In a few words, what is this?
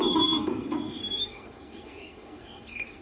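bird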